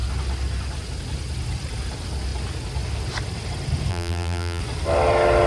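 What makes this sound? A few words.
model train whistle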